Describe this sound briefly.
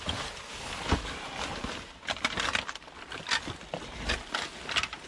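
Rummaging through trash in a dumpster: an irregular run of rustling, crinkling and crunching with short knocks.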